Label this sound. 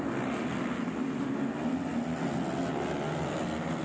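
motorcycles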